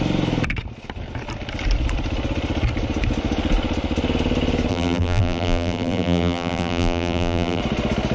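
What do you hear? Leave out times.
KTM enduro motorcycle engine running at low revs under throttle, the revs rising and falling repeatedly as the bike crawls over rocks and roots.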